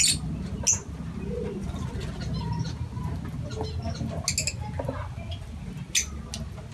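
Lovebirds giving a few short, shrill chirps, scattered singly over several seconds, above a low steady background hum.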